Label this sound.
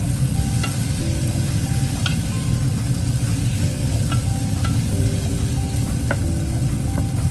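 frying food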